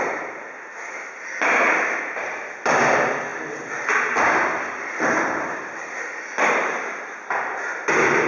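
A run of about seven heavy thuds from a man doing burpees and box jumps: his body dropping to a rubber gym floor and his feet landing on a wooden plyo box. Each thud fades out over about a second in the echoing room.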